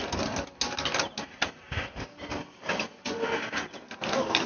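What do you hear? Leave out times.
Hand tools clicking and tapping irregularly against metal parts at the cylinder head of a Yamaha Mio Sporty scooter engine during a tune-up.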